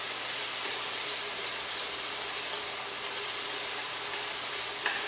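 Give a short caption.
Parsley and dried tofu stir-frying in hot oil in a pot: a steady sizzle, with a few light clicks as the food is stirred.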